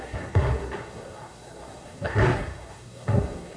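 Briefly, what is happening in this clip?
Indistinct talking with four dull, heavy thumps.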